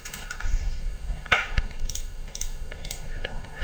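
Typing on a computer keyboard: a run of irregular keystroke clicks.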